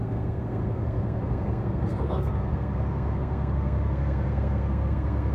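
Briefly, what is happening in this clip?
Truck engine droning steadily with road noise, heard inside the cab at highway speed.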